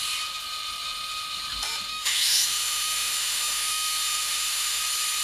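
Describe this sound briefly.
Geared engine lathe running, turning a 1018 mild-steel spindle with a carbide insert: a steady whine from the headstock gears under a high hiss of the cut.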